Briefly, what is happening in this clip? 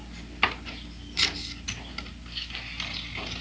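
Scattered light clicks and taps of a CRT TV circuit board being handled and turned over for inspection, over a low steady hum.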